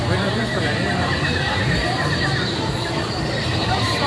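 Indistinct chatter of people walking close by, over a steady low background rumble. A high, rapid trill sounds for a couple of seconds from just after the start.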